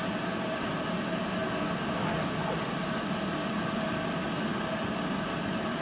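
Steam locomotive GWR Hall Class 4-6-0 No. 4953 standing at the platform, letting off steam in a loud, continuous, even hiss.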